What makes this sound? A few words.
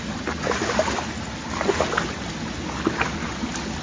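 river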